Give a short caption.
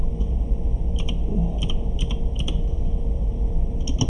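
Computer keyboard keystrokes.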